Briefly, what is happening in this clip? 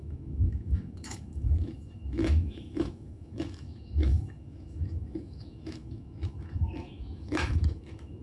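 Metal spoon clinking and scraping against a ceramic plate while it breaks up a slab of fried taro cake: a dozen or so separate sharp clinks spread out.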